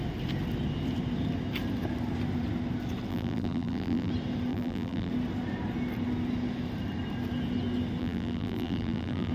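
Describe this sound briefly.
Outdoor street ambience: a steady low hum, like an engine or generator running, under a wash of traffic noise, with a few faint clicks.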